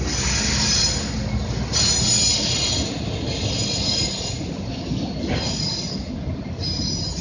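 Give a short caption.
CN train's wheels squealing as the train turns onto another line, in repeated high-pitched surges over a steady low rumble.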